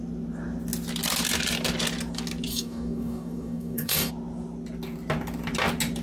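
Tracing paper rustling as it is peeled off a sheet of polymer clay, then a single sharp click about three and a half seconds in, the loudest sound, and two lighter knocks about a second and a half later, over a steady low hum.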